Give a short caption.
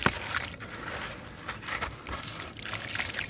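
Wet sand-cement chunks crunching and crumbling between hands, the grainy grit pouring and trickling back into a shallow tub of water.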